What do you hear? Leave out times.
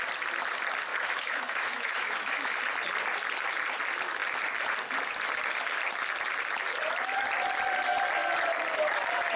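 Theatre audience applauding steadily and densely through a curtain call.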